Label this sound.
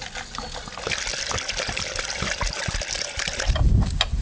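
pouring water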